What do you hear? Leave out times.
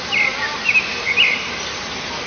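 Outdoor background noise with birds calling: a few faint chirps early on.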